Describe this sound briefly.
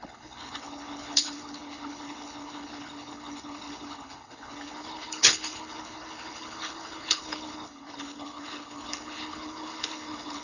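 A freshly oiled Bernette overlock (serger) machine running, its motor humming steadily with a few short stops along the way. A few sharp clicks stand out over the hum.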